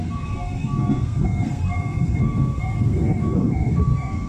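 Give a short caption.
Level-crossing warning bell clanging in a steady, even repetition over heavy wind buffeting on the microphone, while a Tobu 250 series Ryōmō limited express electric train runs slowly into the station below.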